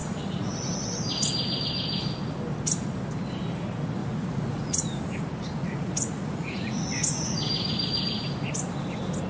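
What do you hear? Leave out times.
Birdsong.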